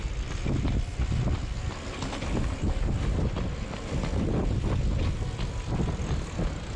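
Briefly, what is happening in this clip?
Wind buffeting the microphone of a camera mounted on a moving bicycle, with the rider's nylon rain poncho rustling and flapping in the airflow. The poncho's back hooks hold its hem down, so the flapping is much reduced.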